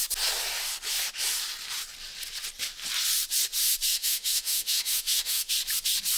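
Rapid back-and-forth hand scrubbing of a rusty Carcano rifle's steel barrel with an abrasive pad, scouring off rust in quick, even strokes of about five a second. The scraping cuts off abruptly near the end.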